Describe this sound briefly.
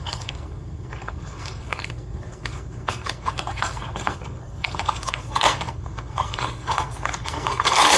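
Cardboard blind-box packaging being handled and torn open by hand: scattered sharp clicks and brief rustles of paper and cardboard.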